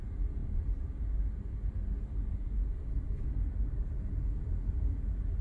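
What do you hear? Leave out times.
Steady low rumble of a vehicle driving along, engine and road noise.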